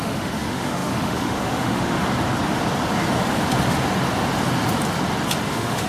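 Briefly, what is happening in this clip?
Steady low rumbling background noise, with a few faint clicks.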